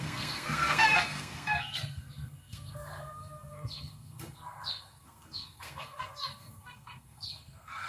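Chickens clucking and calling at a low level, with one louder call about half a second in and short, repeated high calls after it.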